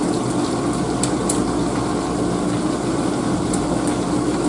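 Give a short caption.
A large enamel stockpot of seasoned broth at a steady boil, bubbling continuously over a low hum. A few faint clicks come as potatoes and sausage are dropped in by hand.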